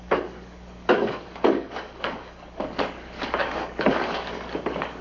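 Footsteps of several people walking, a series of uneven knocks about every half second to a second, over a steady low hum.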